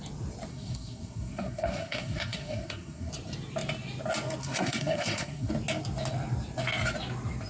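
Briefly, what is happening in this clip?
Scattered clicks, taps and light clatter of plastic and metal parts as a Yamaha Mio Gravis scooter's fuel pump module is handled and worked on by hand.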